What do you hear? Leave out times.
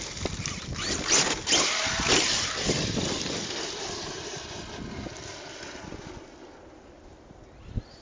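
Arrma Kraton 8S brushless electric RC monster truck being driven hard on dirt: its motor and drivetrain whine up and down with the throttle while the tires churn the ground.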